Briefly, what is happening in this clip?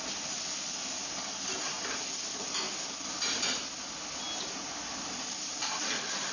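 Lobster pieces frying in a cream sauce in a steel pan, with a steady sizzle. A metal ladle stirs the pan and scrapes against it several times.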